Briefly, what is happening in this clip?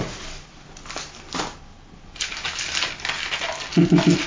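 Unboxing handling sounds: a few light knocks as small plastic parts are set down on the table.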